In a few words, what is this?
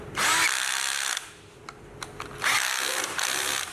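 cordless drill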